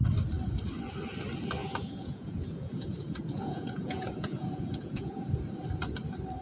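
A distant, repeated bark-like call: short, evenly spaced notes at about two a second, keeping a steady pace from one spot. A low thump sounds right at the start, with faint clicks scattered through.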